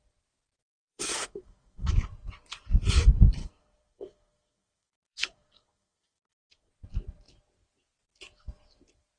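Close-up eating sounds of grilled tuna jowl and rice eaten by hand: wet lip smacks, chewing and finger sucking. The loudest cluster of smacks comes from about one to three and a half seconds in, then single short smacks follow every second or so.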